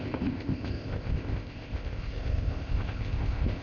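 Mountain bike riding down a dirt trail: a steady low rumble from the tyres and wind on the handlebar camera's microphone, with scattered clicks and rattles from the bike over the rough ground.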